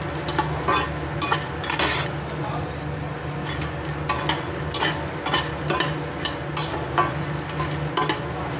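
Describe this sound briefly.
Metal spatula stirring makhana (fox nuts) as they dry-roast in a metal kadhai without oil, with irregular scrapes and clicks against the pan. A steady low hum runs underneath.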